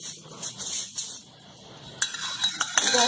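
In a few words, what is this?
aluminium foil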